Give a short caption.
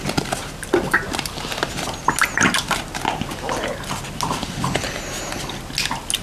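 Small cardboard carton of liquid cream crinkling and clicking in the hands as the cream is squeezed out into a stainless-steel bowl: a scatter of short, sharp crackles and clicks.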